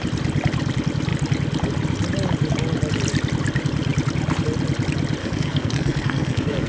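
Shallow muddy water flowing and trickling steadily along a narrow earthen ditch.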